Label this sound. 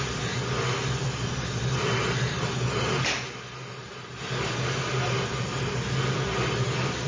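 welding torch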